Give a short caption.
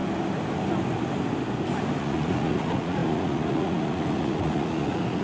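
JCB 3DX backhoe loader's diesel engine running steadily under load as the backhoe arm digs and lifts soil, with a few faint knocks from the bucket and arm.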